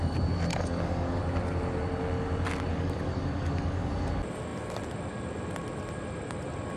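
A vehicle engine running with a steady low hum, which cuts off abruptly about four and a half seconds in, leaving a quieter steady background with a faint high whine.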